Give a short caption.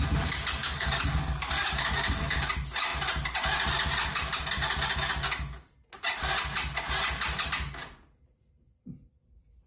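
Small engine of a Chinese four-wheeler (ATV) cranking in five separate start attempts.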